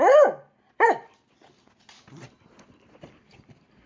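Beagle giving two high yelping barks, the first rising and falling in pitch, the second shorter about a second in: jealous barking for attention while another dog is being petted.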